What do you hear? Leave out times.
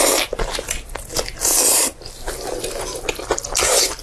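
A person biting and chewing sauce-coated braised pork: a steady run of smacking mouth clicks, with several louder, longer bites spaced through.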